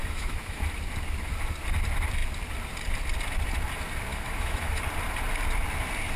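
Wind buffeting the microphone of a camera mounted on a mountain bike descending a rough dirt trail: an uneven low rumble, mixed with the bike's rolling and rattling over the ground.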